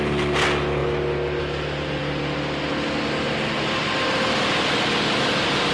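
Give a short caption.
Large wood chipper running loud with brush going through, with a few sharp cracks of wood being cut.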